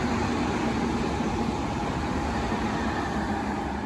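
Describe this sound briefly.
Meitetsu electric trains running past.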